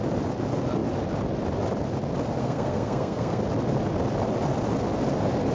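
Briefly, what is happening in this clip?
Strong wind blowing across the microphone in a blizzard with snow driving sideways: a steady, dense rushing noise.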